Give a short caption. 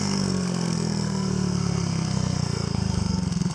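Yamaha NMAX 125 scooter's single-cylinder four-stroke engine running through a WR'S titanium oval full exhaust.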